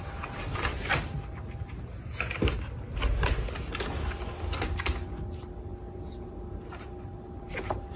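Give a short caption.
Two cats scuffling on carpet and a corrugated cardboard scratcher: scattered claw scratches, rasps and soft thumps of paws and bodies.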